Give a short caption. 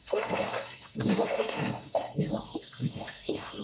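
Water splashing and trickling while a plastic submersible pond pump is rinsed and scrubbed by hand, with scattered short knocks and scrapes from handling the pump housing.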